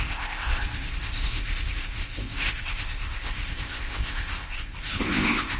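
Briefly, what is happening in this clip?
Charcoal scratching across paper in quick back-and-forth hatching strokes, a dry rasp that comes in runs with brief pauses.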